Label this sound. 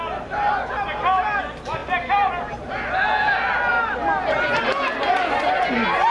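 crowd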